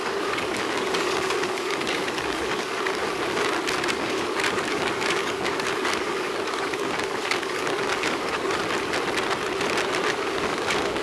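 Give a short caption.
Road bicycle rolling along a paved road, picked up by a bike-mounted camera: steady tyre and wind noise with a constant hum, and scattered light clicks and rattles.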